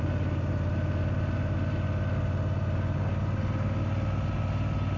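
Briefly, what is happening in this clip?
Moto Guzzi V7 III Racer's air-cooled transverse V-twin running as the motorcycle climbs, heard from an onboard camera. The engine note rises slowly for most of the stretch.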